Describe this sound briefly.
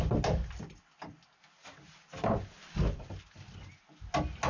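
A hammer knocking a hatchet down into a block of wood to split off small pieces.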